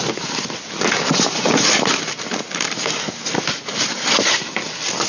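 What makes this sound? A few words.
paper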